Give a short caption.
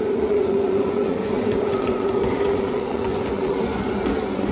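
O gauge model train running on the track: a steady electric motor whine with wheels rumbling and clicking over the rail joints and points.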